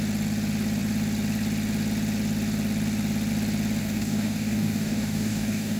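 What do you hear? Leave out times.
Sawmill's power-unit engine running steadily at a constant speed, an even drone that does not change.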